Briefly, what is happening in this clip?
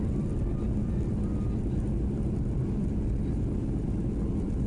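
Jet airliner landing, heard from the cabin.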